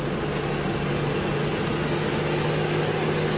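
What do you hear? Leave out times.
Engines of WWII military vehicles, a six-wheeled armoured car and jeeps, running steadily as they drive past on a wet road, with tyre noise.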